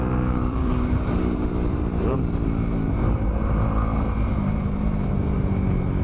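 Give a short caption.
Motorcycle engine under way, heard from the rider's position with wind noise.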